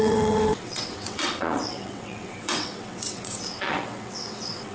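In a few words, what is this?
motor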